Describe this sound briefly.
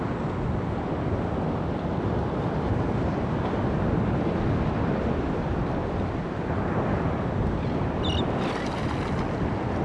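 Ocean surf washing and sloshing around a wading angler, close to a camera held just above the water, with wind buffeting the microphone.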